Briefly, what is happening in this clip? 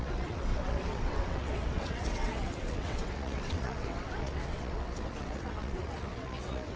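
Crowd chatter: several people's voices talking at once, none clearly, over a steady low rumble.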